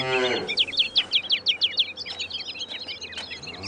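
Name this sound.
cow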